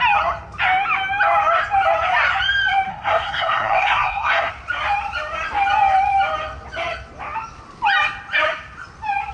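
A pack of rabbit dogs running a rabbit: several dogs baying and yelping over one another almost without a break, with a short lull about seven seconds in before a loud call.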